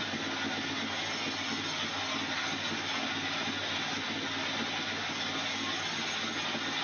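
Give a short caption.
Vertical band saw running steadily while a log is pushed through it and ripped lengthwise, the blade cutting the wood. A steady machine drone.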